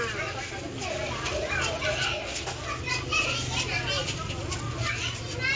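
Several people talking at once, some of them high-pitched voices like children's, over a steady low hum.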